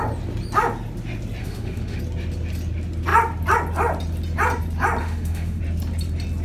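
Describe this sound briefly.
Dogs barking: about a dozen short, sharp barks in groups of two to five, over a steady low hum.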